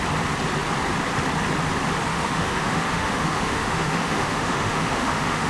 Leliūnų sen., Lithuania, spring's streamlet